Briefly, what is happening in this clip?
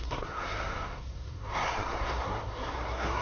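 A man breathing heavily: about six long, noisy breaths one after another.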